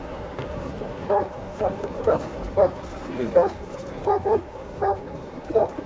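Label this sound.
dog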